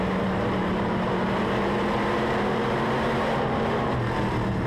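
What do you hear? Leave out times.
IMCA Sportmod dirt-track race car's V8 engine, heard from inside the cockpit.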